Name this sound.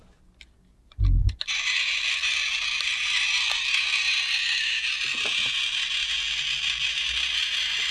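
toy motor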